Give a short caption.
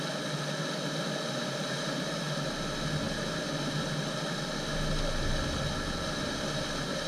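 Steady rush of river whitewater pouring over a ledge into a churning hole.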